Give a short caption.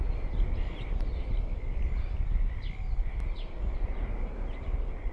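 Ambient outdoor soundscape: a steady low rumble like wind, with a thin steady high buzz and scattered short chirps over it.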